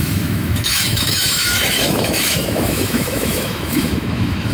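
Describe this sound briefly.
Double-stack intermodal container train's well cars rolling past: a steady low rumble of steel wheels on rail, broken several times by bursts of high wheel squeal.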